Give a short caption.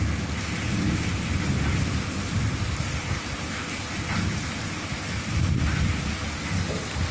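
Low rumbling and rustling handling noise from a phone being moved about, in irregular bursts over a steady background hiss.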